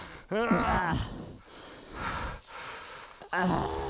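Speech only: two short, unclear spoken exclamations from the riders, one about half a second in and one near the end.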